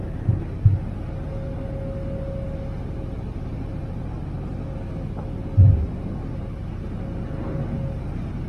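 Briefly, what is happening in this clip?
Steady rumble of a harbour ferry under way, with its engines running and its wake churning. A few short, low thumps come at uneven intervals through it.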